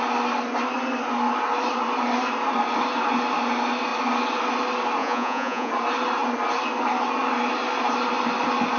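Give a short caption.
Countertop blender motor running steadily, blending thick cream with a little milk into homemade cream.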